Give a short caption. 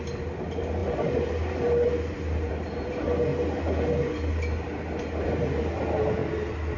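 A Seibu Railway electric train hauling a rake of cars comes out of a tunnel and passes close by at low speed.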